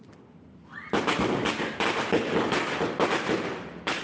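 Firecrackers going off in rapid succession, a dense crackling barrage that starts about a second in and runs for nearly three seconds.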